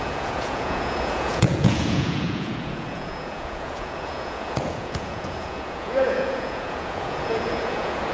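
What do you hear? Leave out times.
An aikido partner thrown and landing a breakfall on a padded mat.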